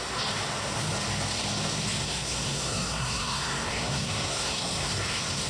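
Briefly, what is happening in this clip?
A pot of milky liquid boiling on an electric hob.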